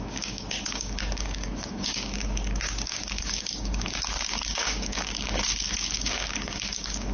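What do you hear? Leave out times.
Paper and thin plastic soap wrappers crinkling and tearing as bar soaps are unwrapped by hand.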